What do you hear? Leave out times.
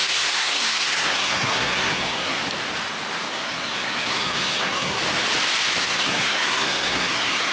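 Sea waves surging and washing in at high water, with wind on the microphone.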